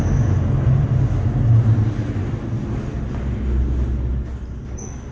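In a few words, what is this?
elevator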